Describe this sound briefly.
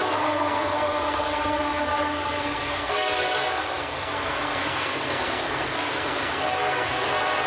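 Diesel locomotive air horn blowing repeatedly as a train approaches and grows louder.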